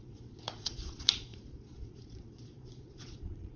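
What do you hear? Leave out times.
Soft, scattered handling noises from rubber-gloved hands picking up a small plush toy and moving plastic capsule pieces: light rustles and taps.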